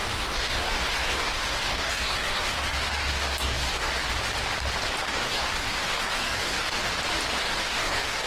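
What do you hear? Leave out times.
Steady rain falling as it eases off, an even patter with a few sharp ticks scattered through it.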